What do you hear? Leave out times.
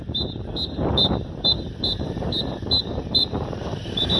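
Motorcycle engine running at low speed as the bike weaves slowly through a cone slalom, swelling and easing with the throttle.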